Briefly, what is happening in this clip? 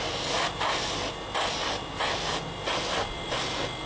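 Airbrush spraying primer in short, irregular hissing bursts over the steady hum of a small airbrush compressor.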